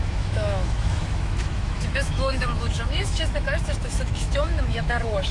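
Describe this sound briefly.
Steady low road rumble inside a moving car's cabin.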